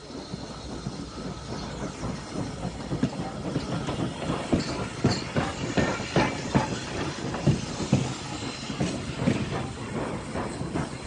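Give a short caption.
Norfolk and Western No. 475, a 4-8-0 steam locomotive, running slowly past on its own, with clicking from wheels and running gear and hissing steam.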